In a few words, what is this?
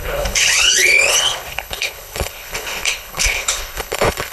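door hinge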